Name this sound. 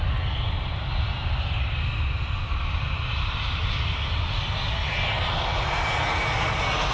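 jet engine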